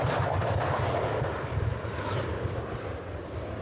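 Jet airliner's engine noise dying away after a close pass, a fading rush that keeps getting quieter, with wind buffeting the microphone underneath.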